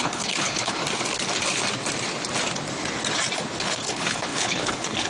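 Heavy-duty aluminium foil crinkling and crackling as it is folded over by hand in small folds, a dense run of light crisp ticks.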